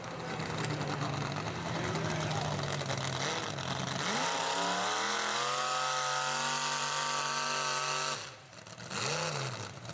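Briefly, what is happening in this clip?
Chevy mud truck's engine revving hard in bursts while the truck drives through deep mud.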